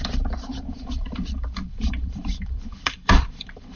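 Manual die-cutting and embossing machine pressing a plate sandwich with a die and cardstock through its rollers: a low grinding rumble with fine clicking, then a single loud clack a little after three seconds.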